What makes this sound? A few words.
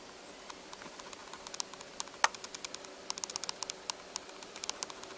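turntable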